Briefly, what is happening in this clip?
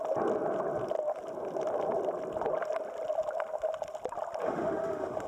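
Muffled rushing and gurgling of water around a camera held underwater, with a steady hum running through it and irregular low surges.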